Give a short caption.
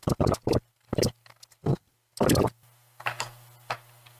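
Pry tool and fingers working a laptop hard drive in its rubber holder loose from the drive bay.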